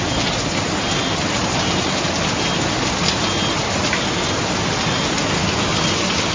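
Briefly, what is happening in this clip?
Heavy rain pouring down together with muddy floodwater rushing along a street: a dense, steady wash of noise with no let-up.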